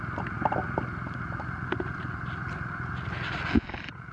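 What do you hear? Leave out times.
Steady drone of a motor.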